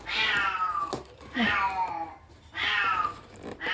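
Domestic cat meowing repeatedly, about four meows a little over a second apart, each one falling in pitch.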